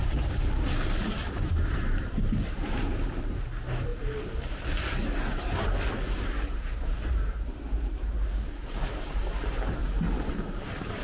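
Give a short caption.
Footsteps scuffing and crunching over rubble and dry leaves.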